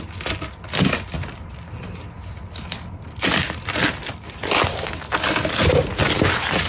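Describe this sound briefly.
Irregular crinkling and tearing of packaging.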